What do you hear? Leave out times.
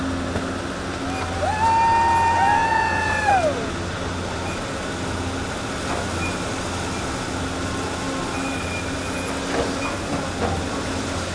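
Excavator's diesel engine running steadily.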